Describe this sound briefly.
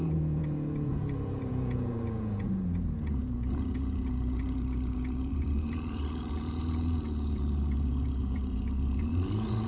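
Ferrari SF90's twin-turbo V8 through a Novitec sport exhaust, driving under load.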